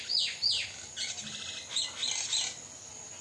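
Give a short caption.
Mynas squabbling: a quick run of harsh calls that drop steeply in pitch.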